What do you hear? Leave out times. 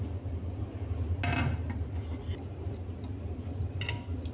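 Kitchenware being handled.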